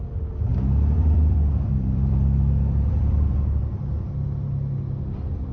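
Alexander Dennis Trident/Enviro400 double-decker bus's diesel engine pulling away, heard inside the bus, with the deep, loud rumble of a blown exhaust. The engine note rises about half a second in, holds loud for a few seconds, then eases off.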